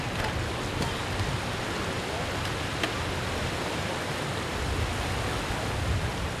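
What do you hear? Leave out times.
Windy beach ambience: steady wind rumbling on the microphone, with the wash of small lake waves.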